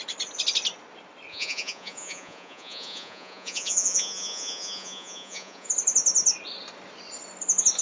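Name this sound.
songbird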